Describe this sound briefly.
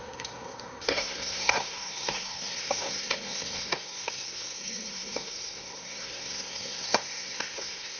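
Onion and tomato sizzling as they sauté in hot oil in a frying pan, with a spatula stirring and scraping, its scattered sharp clicks against the pan.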